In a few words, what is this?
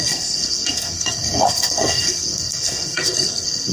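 stirring pot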